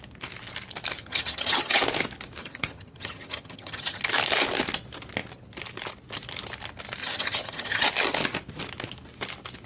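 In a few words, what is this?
foil wrapper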